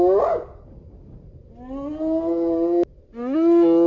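Spotted hyena giving long whoop calls: three calls, the first already under way. Each starts low, rises and holds a steady pitch; the first and last end in a sharp upward sweep, while the second cuts off suddenly.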